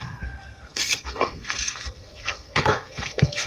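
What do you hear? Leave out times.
Water splashing and dripping while food is handled in a container, with irregular clicks and knocks from kitchenware.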